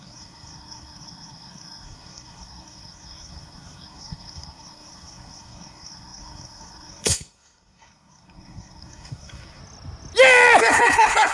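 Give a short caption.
Insects chirping steadily.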